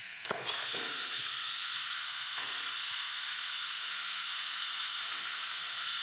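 Compressed air hissing steadily from the CNC spindle's pneumatic tool release, which holds the tool released for the change. The hiss grows much louder about half a second in and cuts off sharply near the end.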